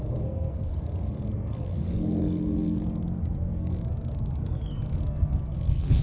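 Fishing reel being cranked to reel in a hooked fish, a mechanical whirring of gears, over a steady low rumble.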